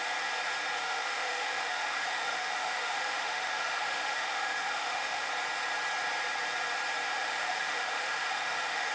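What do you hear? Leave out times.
A shop machine running steadily: an even motor whir and rush of air with a constant high whine, unchanging throughout.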